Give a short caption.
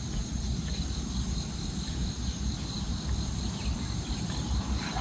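Insects trilling in a steady high chorus over a low outdoor rumble, with a few faint ticks.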